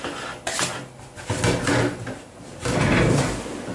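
A 3D printer's PCB heatbed handled and set down on a tabletop: a few light knocks in the first two seconds, then about a second of scraping as the board slides across the table.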